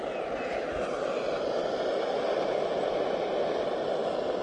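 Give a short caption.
Steady rushing of a portable canister camp stove's gas burner, with morels frying in butter in a small pan on top of it.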